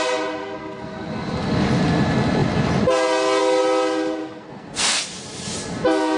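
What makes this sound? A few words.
train horn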